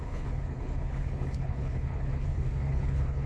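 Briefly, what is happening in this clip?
Alexander Dennis Enviro400 MMC double-deck bus cruising at speed, heard from inside the passenger deck: a steady low drone of diesel engine and road noise.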